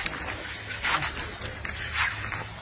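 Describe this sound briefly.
Rustling and brushing in tall grass in a series of short strokes.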